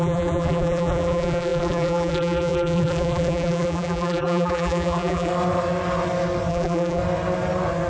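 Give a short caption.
DJI Phantom 3 Professional quadcopter hovering a few feet above the grass with no stick input, its four propellers giving a steady multi-toned buzz that wavers slightly in pitch.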